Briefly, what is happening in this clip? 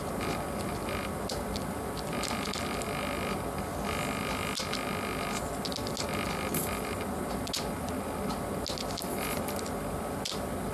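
Light, sharp clicks and ticks at irregular intervals as a flexible magnetic viewing film is handled and lifted over a lattice of small magnet balls, with a faint steady hiss underneath.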